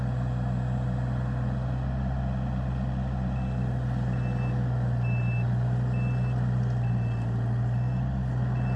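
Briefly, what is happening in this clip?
Hitachi ZX35U-2 mini excavator's diesel engine running steadily.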